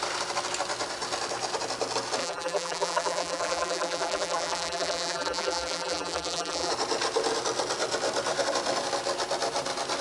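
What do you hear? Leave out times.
Mechanical sand-drawing machine running steadily: its drive and gear train (a 36-tooth pinion turning a 74-tooth magnet gear inside a 150-tooth ring gear) give an even, continuous whir with a fast fine rattle, while a magnet-pulled steel ball rolls through the sand.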